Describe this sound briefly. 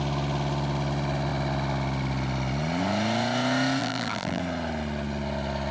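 Volkswagen Jetta 1.9 TDI four-cylinder diesel revved hard for a burnout, its front tyres spinning on plywood.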